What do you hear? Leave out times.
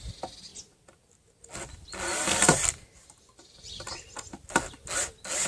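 Intermittent hand-tool work on a used timber beam as nails are pulled out: scattered knocks, short scrapes and squeals of steel tools and nails against wood, with pauses between them.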